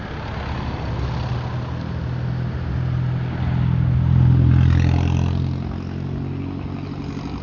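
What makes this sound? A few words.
vehicle engine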